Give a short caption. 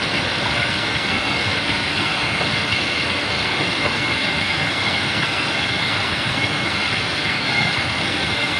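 Steady, loud rush of splashing water and spray, hitting the water surface close to the microphone.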